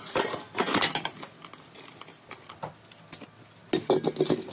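Metal clattering and knocking as a sheet-metal pouring funnel and sand-filled buckets are handled during lost-foam casting. The knocks come in two clusters, about half a second in and again about four seconds in, the second as a bucket is tipped to dump the fresh aluminium casting out of its sand.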